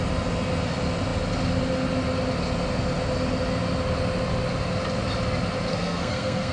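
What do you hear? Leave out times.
Combine harvesters running steadily in the field, a loud, even machine hum with a constant engine note.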